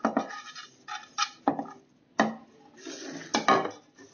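Hands rubbing shortening around the inside of metal Nordic Ware round cake pans, with scraping against the pan and several sharp knocks and clinks as the pans are handled on the counter.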